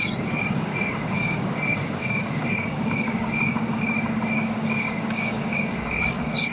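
Cricket chirping at an even pace, about two chirps a second, with short high bird-like chirps at the start and near the end. A low steady hum joins about three seconds in.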